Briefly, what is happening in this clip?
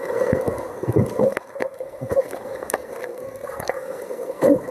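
Muffled underwater sound from a camera held below the surface: steady gurgling water, with scattered sharp knocks and clicks.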